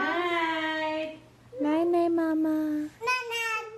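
A young child singing three drawn-out notes, the first two each held for over a second and the last one shorter.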